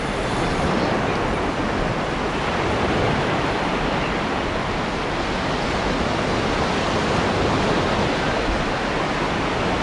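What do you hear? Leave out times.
Gulf of Mexico surf washing and breaking onto a sandy beach in a steady rush.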